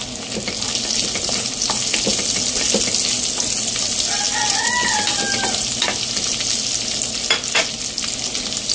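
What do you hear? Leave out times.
Garlic, onion and meat pieces sizzling in hot oil in a frying pan while a wooden spatula stirs them, with scattered scrapes and taps of the spatula on the pan.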